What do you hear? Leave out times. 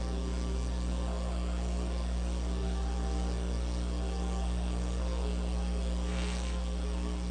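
Steady electrical mains hum in the recording.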